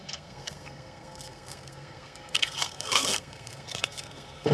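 Metal mounting-bracket parts and a hex key being handled while a Nokia RRH's bracket is assembled: scattered clicks, a scraping rustle about three seconds in, and a heavy knock near the end, over a steady low hum.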